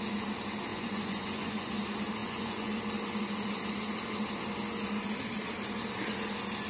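Northern Ireland Railways Class 4000 diesel multiple unit idling while standing, a steady engine hum.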